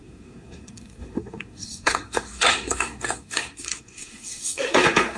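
Irregular small plastic clicks and taps of a diamond painting pen picking up resin drills from a plastic tray and pressing them onto the canvas, with a quick run of clicks near the end.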